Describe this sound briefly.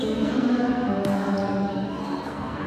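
Volleyball struck during a rally in a large gym hall: three sharp hits.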